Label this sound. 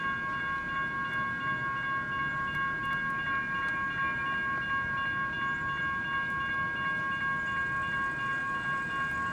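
crossing bell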